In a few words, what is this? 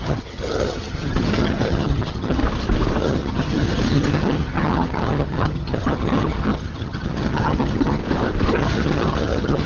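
bike brakes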